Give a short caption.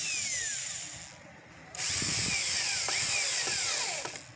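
Power drill driving screws into the rim of a wooden blower housing.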